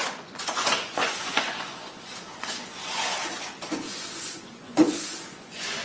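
Sheets of paper being handled and pressed together on a tabletop as they are glued: irregular soft rustles with a few light taps.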